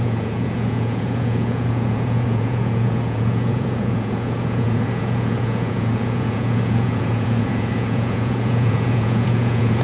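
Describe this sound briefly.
Steady engine drone of a New Holland CX8.70 combine harvester working a wheat field, with a New Holland T7050 tractor running alongside while grain is unloaded on the go.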